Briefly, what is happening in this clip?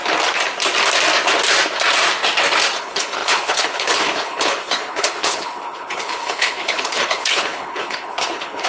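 Dry cat food kibble poured from a bag into a Cielob clear plastic vacuum storage container, rattling in irregular bursts as it hits the container and the growing pile, with the food bag crinkling. A faint steady high tone runs underneath.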